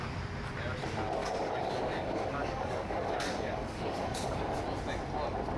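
Steady wind rumble on the microphone, with two sharp clicks about a second apart in the second half.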